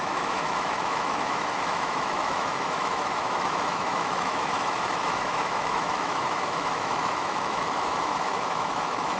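Bernzomatic self-lighting hand torch burning with a loud, steady rushing hiss as its flame heats a crimp terminal for soldering.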